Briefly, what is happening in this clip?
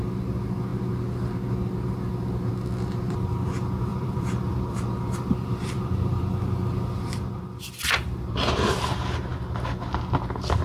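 Light brushing along the edge of a leather boot sole over a steady low hum.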